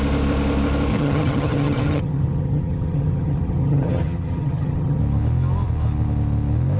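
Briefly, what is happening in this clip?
Classic Mini's new A-series race engine running just after its first start.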